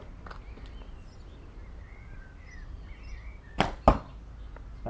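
A 40-pound English longbow is shot: a sharp slap of the string on release, then about a third of a second later a second sharp knock as the arrow strikes the target.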